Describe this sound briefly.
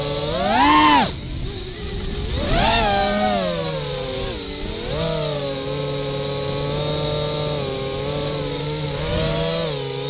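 An FPV quadcopter's four 2207 brushless motors whine as heard by its onboard camera, the pitch rising and falling as the throttle changes.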